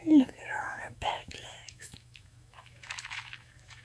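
Soft whispering from a person, with a short low grunt about a third of a second in, the loudest sound here, and a breathy hiss near the end.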